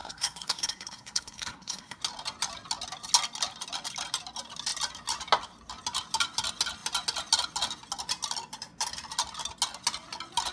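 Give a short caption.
Wire whisk beating cornstarch and cold water in a bowl, its wires clicking and scraping rapidly against the bowl, mixing a cornstarch slurry for thickening gravy.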